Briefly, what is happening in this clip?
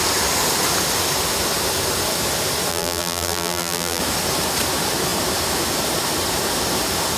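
A small waterfall pouring over a rock ledge into a creek pool: a steady rushing splash of falling water.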